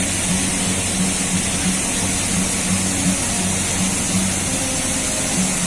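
Wide artificial waterfall pouring over a stone weir: a steady rush of falling water.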